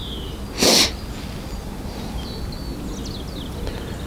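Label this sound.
sneeze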